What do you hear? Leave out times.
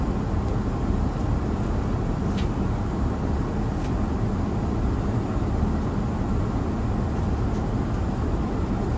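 Steady low rumble of Airbus A350-900 cabin noise, the engines and airflow heard from a passenger seat. A few faint clicks sound over it.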